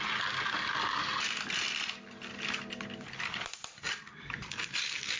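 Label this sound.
pebbles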